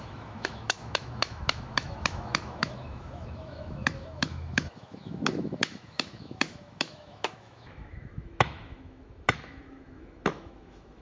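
Claw hammer striking a bamboo stake to drive it into the soil. It makes a quick run of about nine sharp blows, about four a second, then another uneven run, slowing to a few single blows near the end.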